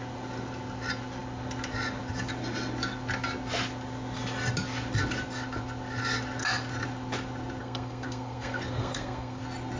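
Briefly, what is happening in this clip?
Small clicks, taps and scraping from hands handling wires and parts in a tube radio chassis, in irregular clusters over a steady low hum.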